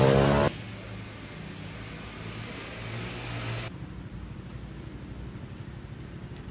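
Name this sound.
car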